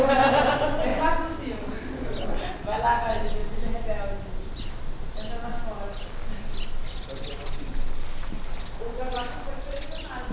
Convento de S.Francisco Carreira de S.Francisco 7O5O-16O Montemor-o-Novo - Convento
Montemor-o-Novo, Portugal, 21 June